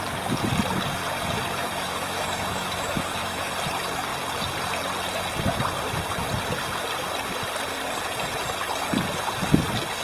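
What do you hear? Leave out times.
Small, shallow mountain creek trickling over stones in a steady rush.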